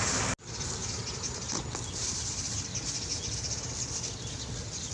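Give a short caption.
Rustling of dry grass and stubble, with a few light clicks and taps, as someone crouches and picks things into a wicker basket.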